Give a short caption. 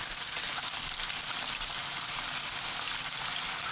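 Pieces of dried cutlassfish deep-frying in hot oil, about 180 °C, in a wok: a steady crackling sizzle, with a few sharp clicks scattered through. The fish is still cooking, not yet done.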